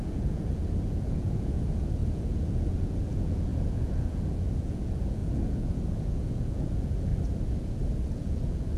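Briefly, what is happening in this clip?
Steady low rumbling noise with nothing distinct above it.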